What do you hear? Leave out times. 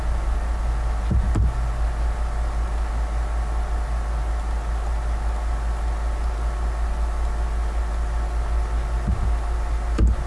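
Steady low electrical hum from the recording setup, with a few faint steady higher tones over it. A handful of short knocks and clicks from the mouse and keyboard come through.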